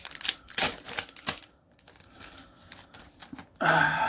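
A trading-card pack's foil wrapper being torn open and crinkled: a quick run of crackles in the first second and a half, then fainter rustling.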